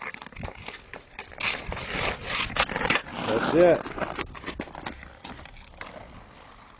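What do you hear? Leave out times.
Ice hockey skates scraping and carving on outdoor rink ice, with sharp clicks of a stick on the puck and the ice, in uneven bursts.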